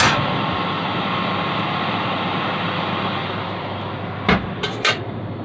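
Oven running with a steady hum. Just after the start comes a sharp metallic knock as a clamped metal assembly is set down on the oven's wire rack. About four and a half seconds in the oven door thuds shut, with a second, sharper knock half a second later as it latches.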